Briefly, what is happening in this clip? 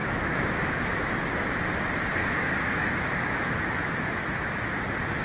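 Rough sea surf breaking and washing over rocks, a steady roar of water with wind on the microphone.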